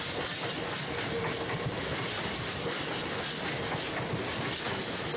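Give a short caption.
A long rake of Freightliner bogie coal hopper wagons rolling past, wheels clattering over the rail joints, with a faint squeal now and then.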